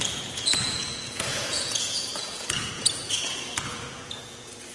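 Basketball shoes squeaking sharply again and again on a hardwood gym floor, with a basketball being dribbled and thumping on the court.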